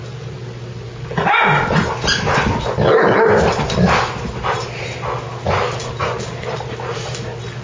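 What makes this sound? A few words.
dog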